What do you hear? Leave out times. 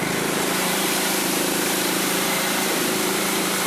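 John Deere riding lawn mower's engine running steadily under way.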